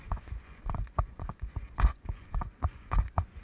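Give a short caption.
A horse's hoofbeats on grass turf, heard from the saddle: a steady rhythm of low thuds.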